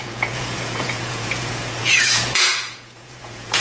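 Kitchenware being handled over a steady low hum: a few light clinks, then a short scraping clatter about two seconds in that ends in a sharp knock.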